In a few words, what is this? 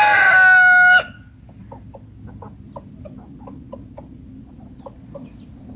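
chicken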